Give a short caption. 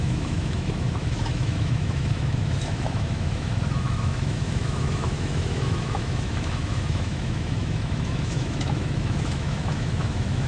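Cars and a small truck driving slowly past over a muddy, rutted dirt road: a steady low engine rumble.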